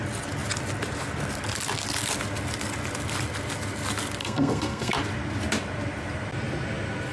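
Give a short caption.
Nakiri knife slicing fresh shiitake mushrooms on a wooden cutting board.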